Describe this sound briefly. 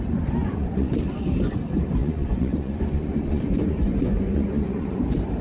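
Indian Railways express train's passenger coaches rolling slowly out of the station, the last being the luggage-brake and generator car. The wheels knock in an irregular clatter over a steady low rumble and hum.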